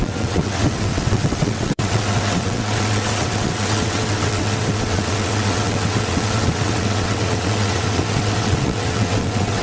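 Motorboat engine running at a steady pitch under heavy wind buffeting on the microphone and rushing water, with a momentary break in the sound about one and a half seconds in.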